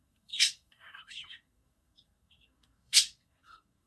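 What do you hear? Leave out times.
Budgerigars warbling and chattering.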